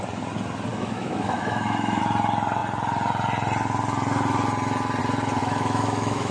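A small engine running steadily on board an outrigger fishing boat, growing a little louder about one and a half seconds in.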